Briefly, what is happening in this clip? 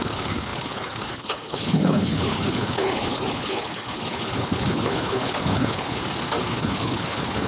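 Automated side-loader garbage truck running as its hydraulic arm works the carts.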